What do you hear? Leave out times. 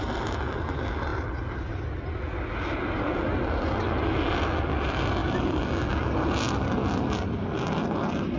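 Eurofighter Typhoon's twin EJ200 jet engines on afterburner, a loud, steady rumble as the jet flies away.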